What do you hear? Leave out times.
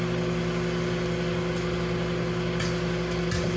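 Microwave oven running at 700 W with a steady hum, a steak heating inside. Four sharp pops spread through it as the meat spatters.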